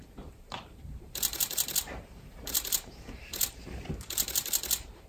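Five or so short bursts of rapid, crisp clicking, the first about a second in, over a quiet room.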